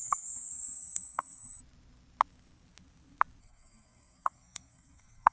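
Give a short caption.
Test-record frequency sweep.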